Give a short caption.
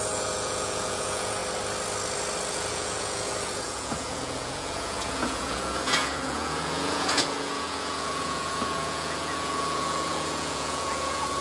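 Two diesel tractors, a Kubota MU5501 and a New Holland, running hard under heavy load as they pull against each other in a tug-of-war.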